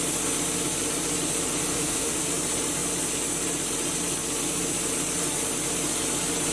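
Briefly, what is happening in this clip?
Drywall texture hopper gun spraying with a steady hiss of compressed air, over the steady, even running of the air compressor that feeds it.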